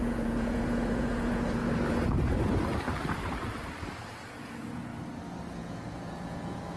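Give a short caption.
Carrier and Trane heat pump outdoor units running, one after another: fan air blowing with a steady compressor hum whose pitch changes from unit to unit.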